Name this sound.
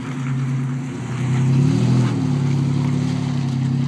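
SUV engine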